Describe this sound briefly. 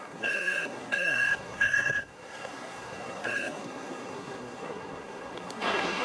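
Wind rushing over the microphone in flight, swelling and easing, with a paragliding variometer giving short, steady-pitched beeps.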